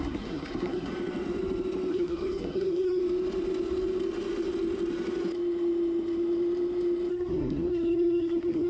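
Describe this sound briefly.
Electric drift cart's motor whining steadily as it drives over a tiled floor, its pitch rising and falling with speed.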